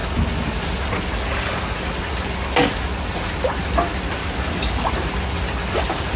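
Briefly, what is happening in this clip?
Steady splashing of water in a koi holding vat.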